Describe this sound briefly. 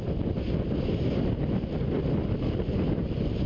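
Strong wind buffeting the microphone in a steady low rumble, with water rushing and splashing along the hull of a sailboat heeled over and sailing hard.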